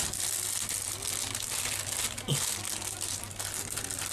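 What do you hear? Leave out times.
Clear plastic bag crinkling and crackling as it is handled and pulled open by hand, with frequent sharp snaps.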